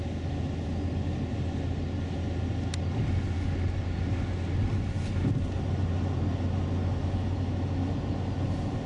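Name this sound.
car interior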